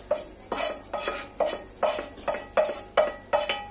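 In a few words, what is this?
frying pan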